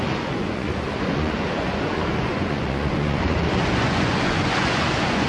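Sea surf washing over rocks, a steady rushing noise with wind buffeting the microphone. It turns brighter and hissier about three and a half seconds in.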